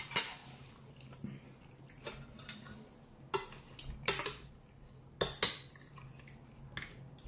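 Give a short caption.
Metal fork and spoon clinking and scraping against a glass baking dish and plates, in a string of sharp, irregular clinks.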